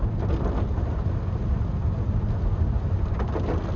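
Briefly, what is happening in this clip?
Rain falling on a moving Honda Brio, heard inside the cabin over a steady low rumble of engine and tyres on a wet road.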